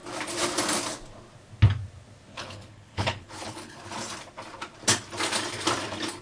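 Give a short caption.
Melting sugar bubbling in a small saucepan on the hob while it caramelises, in irregular spluttering spurts of crackle, with a few sharp pops.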